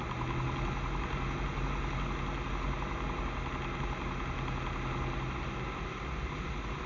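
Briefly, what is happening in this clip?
Light single-engine airplane's piston engine and propeller running at reduced power on the landing approach, heard in the cabin with steady airflow noise.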